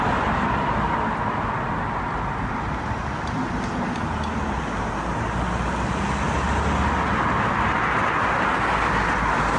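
Road traffic: cars driving past with a steady hiss of tyres and engines, swelling louder near the end as a vehicle passes close.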